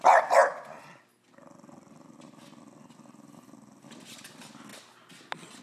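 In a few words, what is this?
dog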